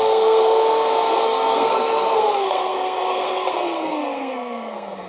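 Miyako HM-620 190-watt hand mixer running empty with its beaters fitted, a steady motor whine at top (fifth) speed. About two seconds in, with a click of the switch, the pitch drops a step. A second click near three and a half seconds in switches it off, and the whine falls away as the motor winds down.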